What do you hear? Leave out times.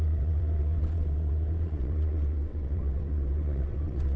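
Car engine and road noise heard from inside the cabin: idling at a stop.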